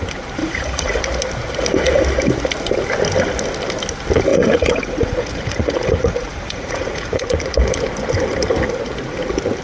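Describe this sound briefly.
Underwater sound picked up by a submerged camera: a murky gurgling wash of moving water with many scattered sharp clicks and knocks.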